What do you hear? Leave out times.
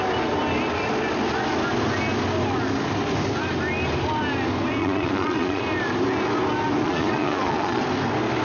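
Dirt-track modified race cars' V8 engines running and revving as the cars circle the oval, heard from the grandstand, with people's voices mixed in.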